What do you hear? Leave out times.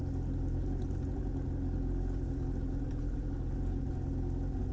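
Boat engine idling steadily at slow harbour speed.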